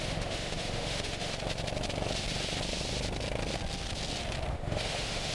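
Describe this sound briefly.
Go-kart engine running at racing speed, heard onboard with heavy wind noise on the microphone; the engine note rises and falls through the laps.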